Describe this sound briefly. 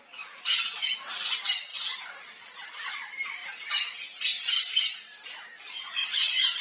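Yellow-faced parrots calling: harsh squawks repeated in quick runs, with only short pauses.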